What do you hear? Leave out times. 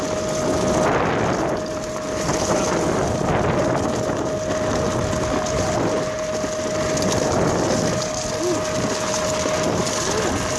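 Fiik Big Daddy electric skateboard riding over a rough dirt trail: a continuous rumble of the wheels on dirt and leaf litter, with wind buffeting the microphone and a steady motor whine.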